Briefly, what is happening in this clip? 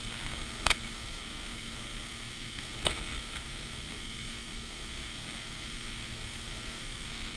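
Wind buffeting a small camera's microphone, an uneven low rumble over a steady hiss, with a few sharp handling clicks.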